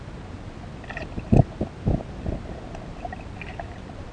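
A few muffled underwater thumps and knocks heard through the GoPro's waterproof housing, loudest about one and a half seconds in, over a faint steady hiss.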